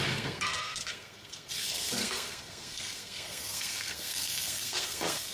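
Dried herbal ingredients rustling and scraping as they are handled, in a few separate strokes, with a brief squeak about half a second in.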